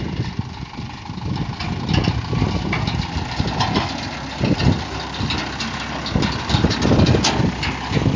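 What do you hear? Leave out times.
An engine running steadily as a hay bale elevator lifts a bale up to a truck bed.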